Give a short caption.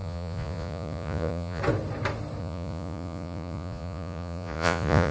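Komatsu hydraulic excavator's diesel engine running steadily.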